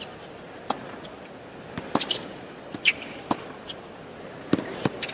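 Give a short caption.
Tennis rally on a hard court: a string of sharp, short pops from racket strings striking the ball and the ball bouncing on the court, at uneven intervals, over a low hum of a hushed stadium crowd.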